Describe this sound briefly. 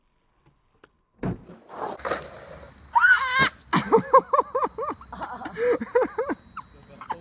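Skateboard hitting and rolling on a concrete bowl, sharp knocks of the board.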